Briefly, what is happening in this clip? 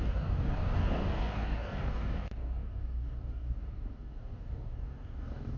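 Street traffic: a car passing close by.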